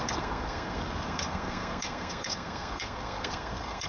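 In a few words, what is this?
hex key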